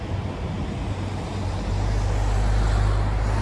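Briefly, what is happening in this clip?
Steady road traffic noise from busy roads and an elevated highway.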